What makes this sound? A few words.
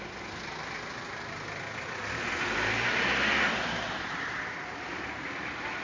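traffic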